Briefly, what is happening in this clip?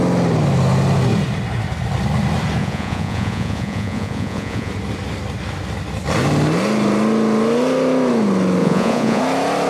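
Rock buggy engine revved hard at full throttle again and again, its pitch climbing and falling with each stab of the throttle as it works up a slick dirt hill.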